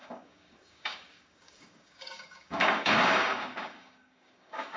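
Handling noises of a metal coolant tube being worked on a stainless truck fender: a few light knocks and clinks, with a louder noise lasting about a second near the middle.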